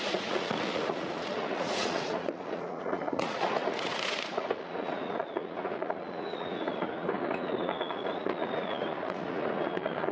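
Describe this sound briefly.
Many fireworks going off at once: a continuous barrage of bangs and crackling, with several louder bursts.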